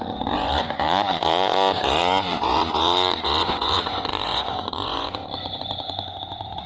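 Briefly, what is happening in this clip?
Chainsaw engine running loud, its pitch rising and falling over and over as it revs up and drops back while cutting a large log.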